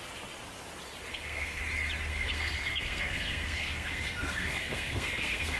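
Marsh ambience: many short bird chirps and calls over a steady high-pitched chorus and a low rumble. It swells up about half a second in after a quiet start.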